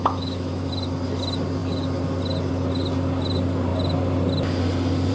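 A steady low machine hum with constant background noise, over which an insect chirps high and thin, a short three-pulse chirp repeated about twice a second.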